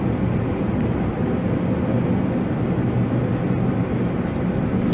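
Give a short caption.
Steady in-cabin driving noise from a car on the road: a low, even rumble of engine and tyres.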